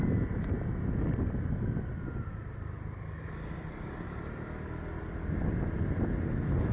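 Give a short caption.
Motorcycle riding along a road: heavy wind buffeting on the microphone over the running engine.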